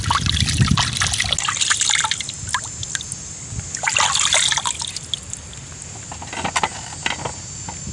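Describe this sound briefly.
Hands splashing and sloshing in shallow stream water in repeated short bursts with pauses between, with water dribbling from fingers and a few sharp splashes.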